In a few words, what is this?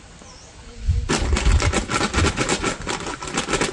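hand washing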